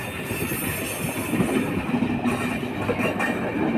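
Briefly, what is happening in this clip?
Czech electric multiple unit SM488.0 (class 460) coupled with a class 560 unit, rolling slowly past with a steady high wheel squeal.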